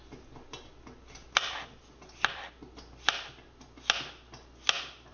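Paring knife slicing a white button mushroom on a plastic cutting board: five sharp taps of the blade on the board, a little under a second apart, each with a short scrape after.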